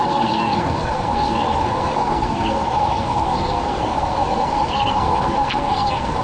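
Songbirds singing in the background, short chirps and warbled phrases scattered through, over a steady even hum.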